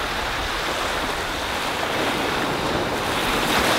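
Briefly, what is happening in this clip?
Ocean waves breaking and washing up on a sandy beach.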